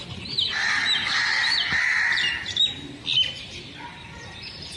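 Small birds chirping: a quick string of short, sharp chirps over the first three seconds or so, then quieter.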